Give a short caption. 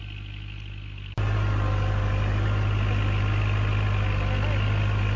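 Kubota MU4501 tractor's diesel engine running steadily under load while pulling a plough.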